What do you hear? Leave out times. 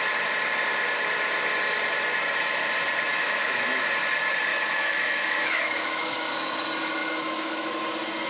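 Block-decking machine's rotating cutter head running steadily while it machines the cast-iron deck of a Ford Model A engine block, a continuous whine over a grinding hiss.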